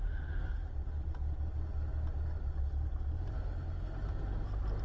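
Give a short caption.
UAZ off-road vehicle driving slowly along an overgrown forest track, its engine noise steady and deep.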